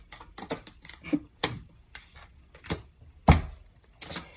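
A tarot deck shuffled by hand: irregular taps and slaps of cards against each other, one louder slap about three and a half seconds in.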